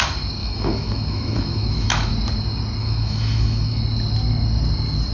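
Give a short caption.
Insects trilling steadily at one high pitch, over a low hum, with a few faint clicks.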